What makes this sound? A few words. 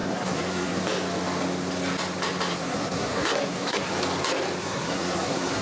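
machine hum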